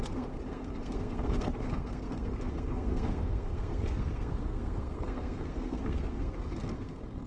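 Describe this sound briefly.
Mountain bike rolling along a dirt forest trail.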